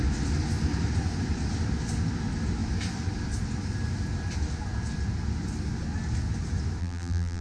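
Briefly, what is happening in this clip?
Steady low rumble of city background noise.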